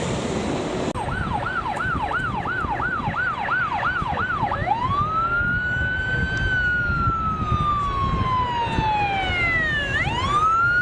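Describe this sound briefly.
Ambulance siren on a Los Angeles Fire Department paramedic unit.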